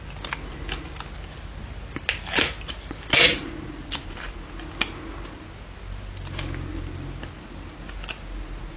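Paper and vellum being handled: soft rustling with scattered small crinkles and clicks, and two sharper crackles about three and almost three and a half seconds in, the second the loudest.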